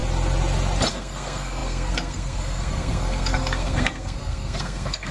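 JCB 3DX backhoe loader's diesel engine running steadily as the backhoe digs soil, with scattered sharp knocks about once a second.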